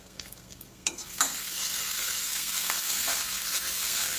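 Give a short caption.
Onion, tomato and curry leaves frying in oil in a kadai, stirred with a steel ladle.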